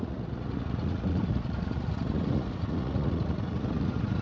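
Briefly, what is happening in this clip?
KTM enduro motorcycle engine running steadily while riding a gravel track, heard from on the bike, with wind noise over the microphone.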